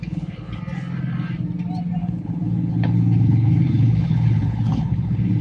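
An engine running steadily with a low hum, growing louder about halfway through, with a few light clicks over it.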